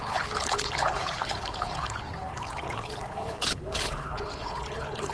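Water splashing and trickling as river prawns are rinsed by hand in a metal basin, with one sharp clink about two-thirds of the way through.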